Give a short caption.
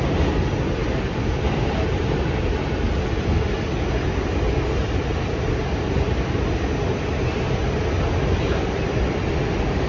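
New York City Subway A train running, heard from inside the car: a steady, loud, low rumble of the wheels on the rails.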